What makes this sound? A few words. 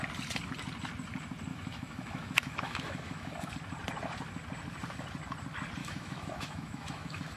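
engine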